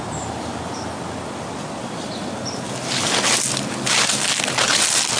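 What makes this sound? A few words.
footsteps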